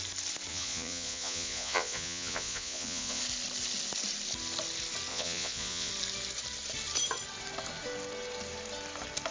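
Minced meat with onion and pine nuts sizzling in a frying pan while a wooden spoon stirs and scrapes it, with scattered clicks of the spoon against the pan.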